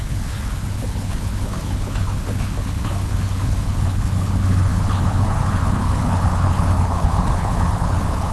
Burland Croft Trail, Trondra, Shetland Islands, UK - Gate, lamb and field
This is a recording featuring a very tame lamb and a creaky gate, heard at Burland Croft Trail; an amazing place run by Tommy and Mary Isbister. Tommy and Mary have been in Trondra since 1976, working and developing their crofts in a traditional way. Their main aim is to maintain native Shetland breeds of animals, poultry and crops, and to work with these animals and the environment in the tried-and-tested ways that sustained countless generations of Shetlanders in the past. The Burland Croft Trail is open all summer, and Mary and Tommy were incredibly helpful when I visited them, showing me around and introducing me to all their animals and also showing me some of the amazing knitwear produced by both Mary, Tommy and Mary's mothers, and their daughter, showing three generations of knitting and textile skill within one family. Tommy and Mary send their wool off to Jamieson & Smith to be scoured and spun, so it was beautiful to see the wool growing on the sheeps' backs.